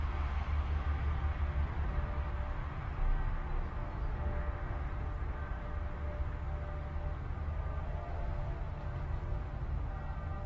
all the mornings of the ... - aug 4 2013 sunday 08:56